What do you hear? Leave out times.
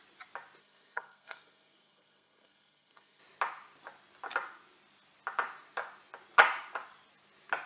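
Stainless-steel trigger scoop knocking and scraping against a glass mixing bowl and clicking as its release lever sweeps the sticky oat and walnut mixture out.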